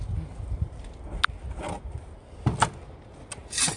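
Wind rumbling on the microphone, with a few scattered clicks and knocks as rocks and a glass jar are handled on a table.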